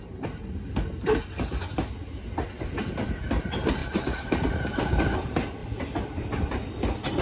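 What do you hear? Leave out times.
JR Yokosuka Line E217-series electric commuter train passing close by, its wheels clattering over the rails in a long run of irregular knocks over a steady rumble.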